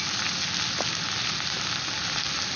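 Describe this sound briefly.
A pepper-and-herb-crusted beef steak searing in a non-stick frying pan with whole garlic cloves, sizzling steadily.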